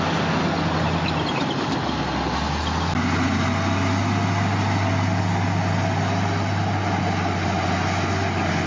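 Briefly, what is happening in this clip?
Heavy diesel engine of earthmoving machinery running under load.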